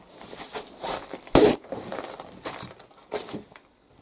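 Small bricklayer's pick striking the old brickwork of a stove, a handful of knocks with one heavy blow about one and a half seconds in, and brick and clay crumbling and falling.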